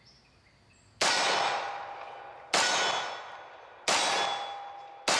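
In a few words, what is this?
gunshots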